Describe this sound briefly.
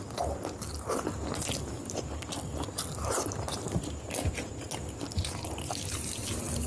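Close-miked eating by hand: wet chewing and lip-smacking of mouthfuls of curried chicken and egg.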